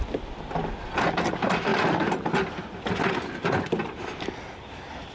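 A portable camping fridge's plastic case being turned round on a slatted table: irregular scrapes, knocks and clicks, the loudest scraping about one and a half seconds in.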